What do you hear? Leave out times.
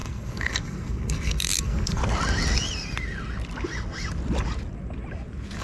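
Spinning fishing reel being cranked by hand, in a few short bursts.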